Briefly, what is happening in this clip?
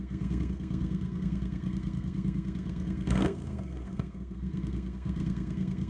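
2016 Triumph Thruxton R's 1200 cc parallel-twin idling steadily and loudly through a de-catted Meerkat pipe and Cone Engineering shorty silencers.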